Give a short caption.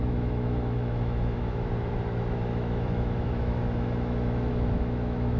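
Motor scooter running at a steady cruise.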